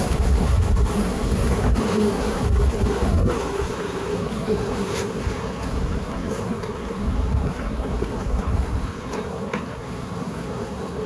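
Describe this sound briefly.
Honey bees buzzing as a steady hum while they fly in and out of a nuc box's newly opened entrance.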